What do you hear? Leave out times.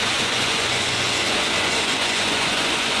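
OO gauge model diesel locomotives and wagons running on the layout's track, a steady hiss of wheels on rail and motor whirr.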